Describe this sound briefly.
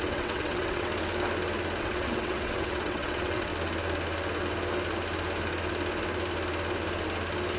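Cine film projector running with a steady mechanical sound.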